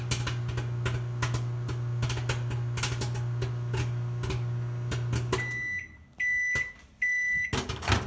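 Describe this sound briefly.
Microwave oven running with a steady hum while popcorn kernels pop irregularly in the bag.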